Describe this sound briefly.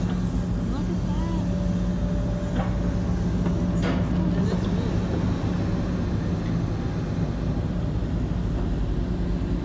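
Heavy diesel machinery of a tree-removal crew running steadily, a knuckleboom log loader and crane truck, heard from inside a car as a low, even hum and rumble.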